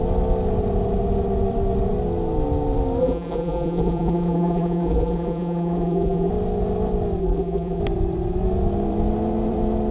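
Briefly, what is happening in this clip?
The four brushless motors and 5-inch propellers of a 250-size FPV racing quadcopter whining as it flies, heard from its onboard camera.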